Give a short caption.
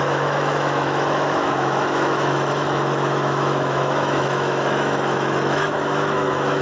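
Engine of an improvised open-framed truck running steadily as it crawls past at close range.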